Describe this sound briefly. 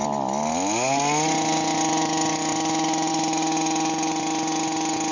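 Stihl BT 230 earth auger's small 4-MIX engine running slowly.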